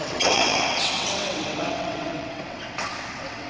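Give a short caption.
Badminton rally in an echoing sports hall: sharp racket strikes on the shuttlecock at irregular intervals.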